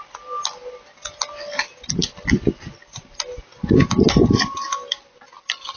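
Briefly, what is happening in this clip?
Monk parakeets feeding at a seed tray close to the microphone: a rapid, irregular run of sharp clicks and crunches as their beaks crack seed shells and pick through the seed.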